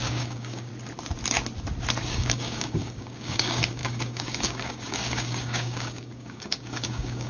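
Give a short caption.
An antibacterial hand-wipe sachet crinkling and rustling as it is worked into a tight elastic slot of a nylon pouch, in irregular crackles. A steady low hum lies underneath.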